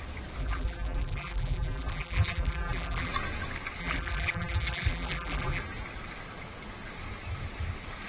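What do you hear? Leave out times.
Water lapping and splashing against a kayak's hull, with wind rumbling on the camera microphone.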